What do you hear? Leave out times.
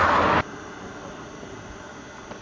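Road vehicle noise across several abruptly cut clips: swells that rise and fade like vehicles passing, and loud steady rumbling stretches.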